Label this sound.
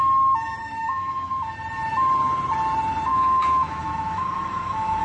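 siren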